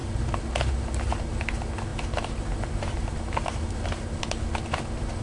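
Plastic Rubik's Cube being twisted by hand in quick turns, giving scattered, irregular clicks and clacks. The sharpest click comes about a third of half a second in.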